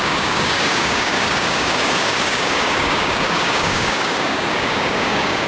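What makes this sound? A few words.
ocean surf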